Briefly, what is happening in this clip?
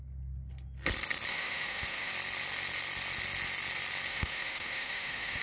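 Light metal clicks as the socket goes onto the lug nut.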